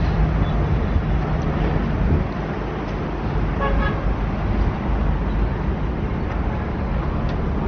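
Steady low rumble of outdoor background noise, with a brief high-pitched toot about three and a half seconds in.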